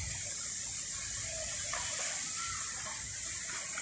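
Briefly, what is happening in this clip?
Steady, high-pitched outdoor background hiss, with faint distant voices now and then.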